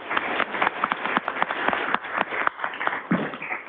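Audience applauding: many people clapping at once in a steady patter of hand claps. It is heard over a video-call link that cuts off the high end, so the claps sound thin.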